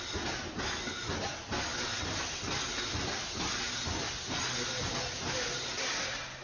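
Wire mesh cable tray welding machine running, its welding head clattering with uneven knocks about twice a second as it spot-welds the mesh. A loud burst of air hiss comes about five and a half seconds in, and a low steady hum runs through the second half.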